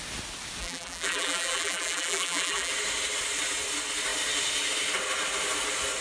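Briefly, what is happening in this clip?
Sandblasting cabinet's air-fed blast gun hissing steadily as it blasts paint off tin toy parts, the hiss swelling and easing as the spray moves, over a steady hum.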